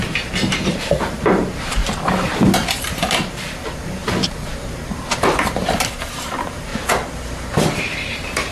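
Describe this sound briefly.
Irregular metal clinks, knocks and scrapes of a tool and the breads against the metal floor of a bread oven as puffed balloon bread is turned and shifted, over a steady low hum.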